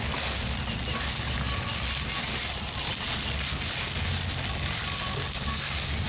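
Thin plastic food gloves crinkling and marinated raw chicken wings squishing wetly as they are handled and pushed onto a skewer, in an irregular run of small crackles, over a steady low rumble.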